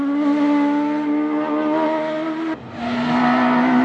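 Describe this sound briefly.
Hillclimb race car engines running hard at high revs, several cars one after another with abrupt changes between them. The pitch climbs and drops as the drivers change gear and lift off the throttle.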